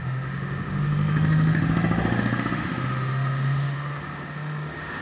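A motorcycle engine running, swelling louder about a second in and easing off again after about four seconds.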